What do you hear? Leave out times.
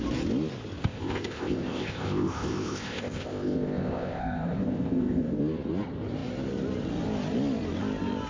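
Two-stroke enduro motorcycle engine at race pace, its pitch rising and falling constantly as the throttle is opened and shut.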